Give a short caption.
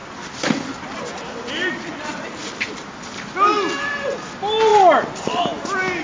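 A softball bat hitting a slowpitch softball.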